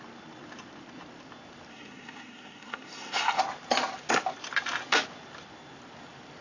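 Small metallic clicks and rattles from wires, crimp terminals and a hand tool being handled against the metal back of a 1963 Chevy C10 instrument cluster. They begin about two and a half seconds in, with two sharp clicks a little under a second apart near the middle.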